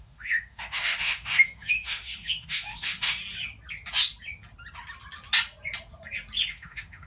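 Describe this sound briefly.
Budgerigars chattering and warbling.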